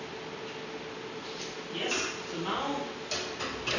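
Metal knocks and clanks from a liquid helium transfer line being handled and pulled out of a cryostat port, twice near the end, over a steady hiss and a low hum.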